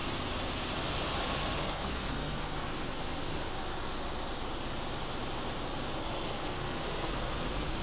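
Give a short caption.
Sunflower seed cleaning and dehulling machinery running: a loud, steady industrial din from vibrating screen decks with seed flowing across them.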